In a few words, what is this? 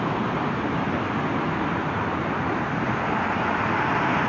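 road traffic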